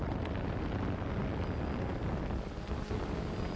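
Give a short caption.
Camera drone's electric motors and propellers humming steadily, mixed with wind noise on its microphone.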